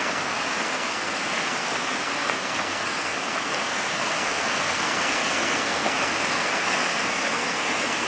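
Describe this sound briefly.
Small sea waves breaking and washing over a shallow rocky shore: a steady rushing of water without a break.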